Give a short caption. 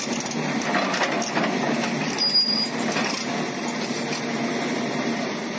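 Hydraulic excavator's engine running steadily under load while it drags a stripped steel crawler undercarriage, the tracks grinding and scraping over gravel.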